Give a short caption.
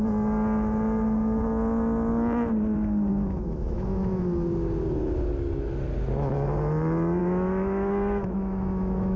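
Onboard sound of a sport motorcycle engine lapping a track at high revs. Its pitch holds steady, sinks as the bike slows for corners and climbs again as it accelerates, several times over.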